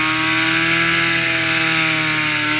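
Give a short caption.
Snowmobile engine running under the rider, its pitch rising and falling with the throttle.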